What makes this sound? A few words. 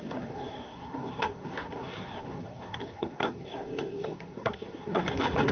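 sewing machine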